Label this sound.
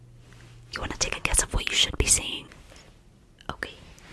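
whispering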